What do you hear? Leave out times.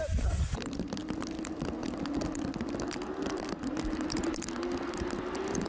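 A car engine accelerating, its note rising slowly and steadily, under a crackle of clicks.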